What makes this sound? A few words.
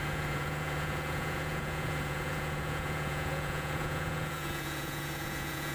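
excavator engine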